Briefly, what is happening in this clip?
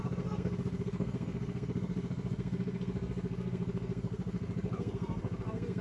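Small engine of a motorised outrigger boat (banca) running steadily while underway, with an even, fast pulsing beat.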